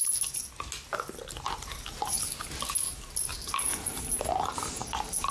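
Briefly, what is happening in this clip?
Close-miked wet mouth sounds of licking and sucking on a hard candy cane: irregular smacks, slurps and clicks, with a few brief squeaky sounds.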